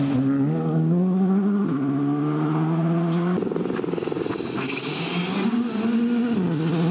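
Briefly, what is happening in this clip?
Rally cars on a loose gravel stage, engines revving hard and falling back again and again through gear changes and braking. The pitch climbs and drops many times as one car after another passes.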